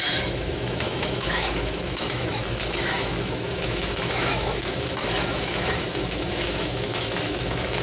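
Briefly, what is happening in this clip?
Chopped vegetables sizzling in a wok (kadhai) as a steel spatula stirs them, with scattered sharp scrapes and clicks of the spatula against the pan.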